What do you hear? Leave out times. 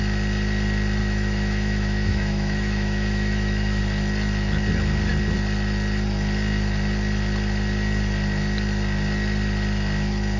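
Campsite generator engine running steadily, a constant drone with several fixed tones that holds an even pitch and level throughout.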